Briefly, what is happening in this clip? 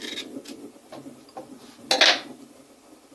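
Kitchen knife scraping the skin of a courgette in short, irregular strokes.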